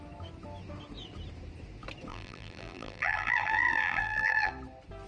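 A rooster crows once, a call about a second and a half long, a little past the middle. Before it, young chicks peep faintly. A short rushing sound comes near the end.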